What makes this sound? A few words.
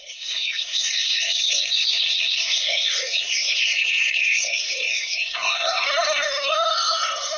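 birds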